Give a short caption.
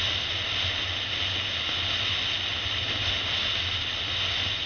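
Steady rush of air over a PIK-20 sailplane gliding in on final approach.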